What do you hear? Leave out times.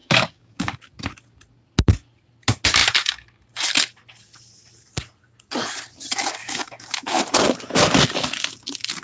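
Dry cat kibble being scooped by hand in a plastic tub: irregular bursts of rattling and rustling as the pellets shift and pour against the plastic.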